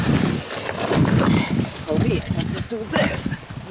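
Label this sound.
camera handling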